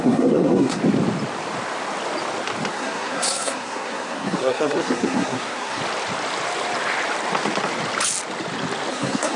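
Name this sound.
wind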